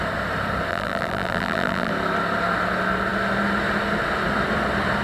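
Ducati Diavel's L-twin engine running steadily under way, heard from a helmet-mounted camera with a noisy rush of road and air behind it.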